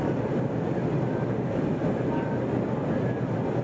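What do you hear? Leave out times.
Steady noise of an airliner's engines and rushing air heard inside the cabin during the climb after takeoff.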